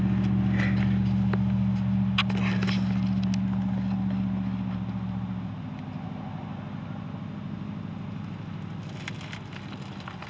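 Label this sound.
motor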